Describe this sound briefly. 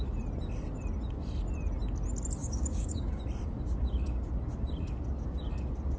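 Starling singing: a rapid, unbroken run of short chirps, clicks and whistles.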